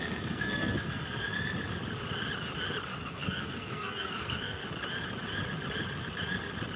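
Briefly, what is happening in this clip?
Radio-controlled car driving on a rough paved path, heard from on board.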